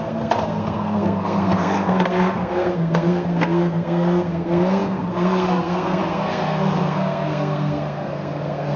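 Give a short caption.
Several banger racing cars' engines running hard around a short oval, their pitch rising and falling as they accelerate and lift off, with scattered short knocks throughout.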